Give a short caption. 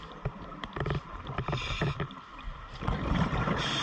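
Scuba diver breathing through a regulator underwater, heard through the camera housing.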